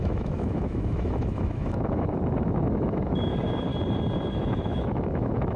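Wind buffeting the microphone over the rumble of a moving vehicle: a loud, steady, low rumble. A faint, steady, high tone sits over it for about two seconds in the middle.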